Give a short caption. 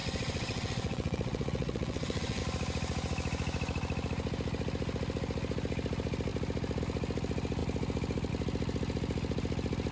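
Large table-mounted circular saw ripping a teak log lengthwise. The machine hums steadily underneath, and the hiss of the blade cutting the wood swells and fades several times as the log is fed through.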